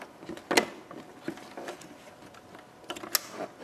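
A few sharp clicks and rattles of plastic from hands handling a headlight bulb socket and its wiring connectors, the loudest about three quarters of a second in and a few more after three seconds.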